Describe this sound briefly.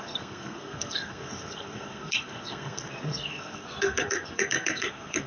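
Indian ringneck parakeet giving short high chirps scattered throughout as it climbs on a wire cage.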